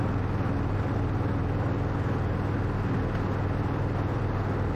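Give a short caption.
Miniature Class 91 replica locomotive running steadily along a miniature railway, a continuous low hum with track noise.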